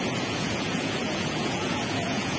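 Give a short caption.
Steady, even rushing noise of heavy rain, with no distinct events.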